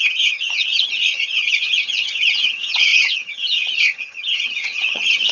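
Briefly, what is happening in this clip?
A brooder full of Easter Egger chicks peeping without a break, many high chirps overlapping at once. Now and then there is a knock or rustle among them.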